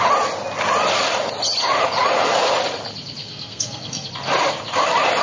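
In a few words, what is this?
RC car motor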